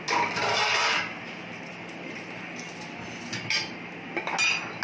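Steel kitchenware clinking and scraping as whole spices are tipped off a steel plate into a steel bowl of raw chicken: a click and then a short rattling scrape about half a second in, followed by a few light clinks against the bowl near the end as the chicken is mixed by hand.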